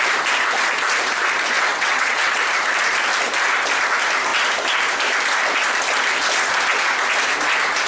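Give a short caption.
Audience applauding in a hall.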